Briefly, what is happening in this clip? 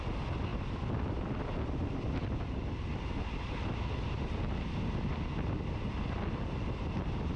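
Wind buffeting the microphone from a moving passenger train, over the steady rumble of the train running.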